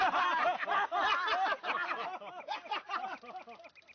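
Several men laughing loudly together in rapid bursts of 'ha-ha', the laughter trailing off over the last second or so. A faint, fast ticking comes in near the end.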